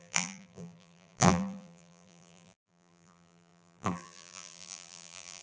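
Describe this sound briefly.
Brinjal pieces being fried and stirred with a steel spoon in a stainless steel pan.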